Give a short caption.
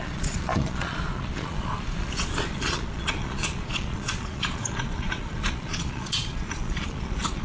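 Close-miked chewing and biting of spicy sea snail meat: irregular wet mouth clicks and smacks over a steady low hum.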